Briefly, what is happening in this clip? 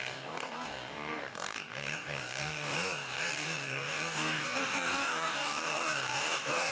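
Enduro motorcycle engines revving hard through sand, the pitch climbing and dropping again and again with throttle and gear changes.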